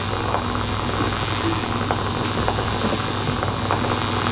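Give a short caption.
Steady hiss of background noise with a low hum and a thin high whine, with scattered faint clicks throughout.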